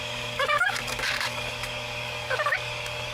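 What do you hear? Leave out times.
Wooden clothespins being sprung open and clipped onto glued thin wooden model parts: short squeaks and clicks.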